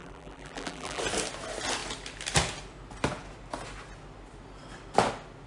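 Cardboard mailer box and padded mailing envelopes handled on a table: card and paper rustling, with a few sharp knocks as the packets are set down, the loudest about four and a half seconds in.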